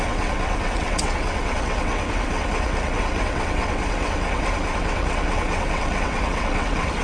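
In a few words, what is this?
diesel locomotive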